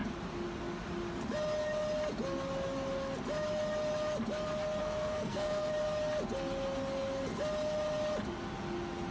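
Motors of an automated pizza-topping machine whining as it moves the pizza and lays pepperoni slices on it: a run of steady pitched tones, each under a second long, about one a second, stepping between a few pitches over a steady machine hum.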